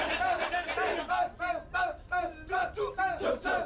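A large chorus of men performing the Balinese kecak chant: rapid, rhythmic, repeated shouts of "cak" that pulse several times a second.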